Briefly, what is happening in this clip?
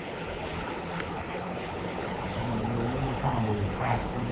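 Steady, shrill chorus of insects in summer woods, one unbroken high-pitched drone.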